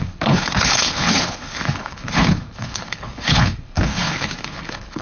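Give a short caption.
Thick yellow fluffy slime squeezed and pressed by hands.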